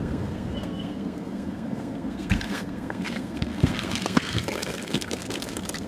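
Deer muzzling and eating from a paper feed bucket held out of a car window: rustling of the paper and crackling clicks, denser from about halfway through.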